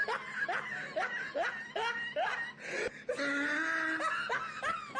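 A man laughing in a string of short, rhythmic bursts, with a longer drawn-out stretch about three seconds in.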